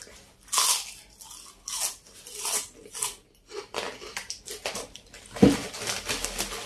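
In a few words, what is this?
chips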